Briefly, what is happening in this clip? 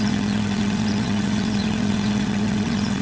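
Hyster H2.50XL diesel forklift engine running steadily at raised revs.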